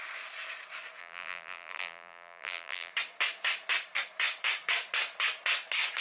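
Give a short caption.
A Masamoto santoku slicing through a sheet of printed paper in a sharpness test: one long drawn cut first.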